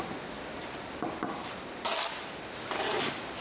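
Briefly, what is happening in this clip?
Brick trowel at work on fresh mortar.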